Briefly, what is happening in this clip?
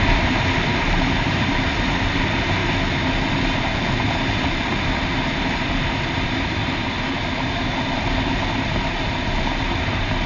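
Motorcycle engine running with wind rush over the camera on a gravel road, with small ticks of stones.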